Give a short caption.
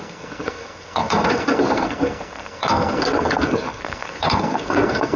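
Scissor-type (accordion) hand riveter worked in about four squeezing strokes, setting a blind rivet in a steel wheelbarrow body. Each stroke is a run of sharp metallic clicks and rattles as the jaws grip and pull the rivet's mandrel.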